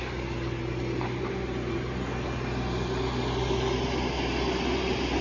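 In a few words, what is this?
skid-steer loader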